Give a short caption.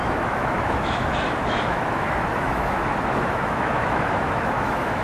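Steady noise of distant city traffic.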